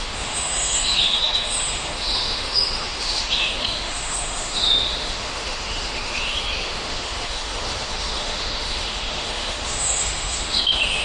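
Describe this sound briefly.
Outdoor nature ambience: birds chirping irregularly, in short high calls and a few falling notes, over a steady low hiss.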